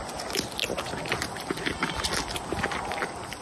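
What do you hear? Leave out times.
Goat biting off and chewing pieces of a fresh cucumber held out by hand: a run of wet crunches and snaps.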